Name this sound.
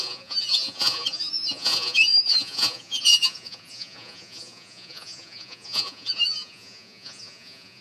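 hand pump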